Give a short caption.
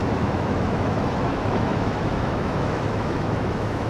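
Steady roadside vehicle noise: a continuous rumble and hiss of engines and traffic with a low hum underneath, unchanging throughout.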